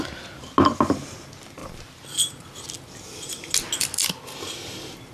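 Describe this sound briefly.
Kitchenware being handled while cooking: scattered clinks and knocks of utensils, pots and containers.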